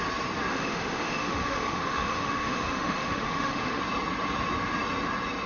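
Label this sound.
machinery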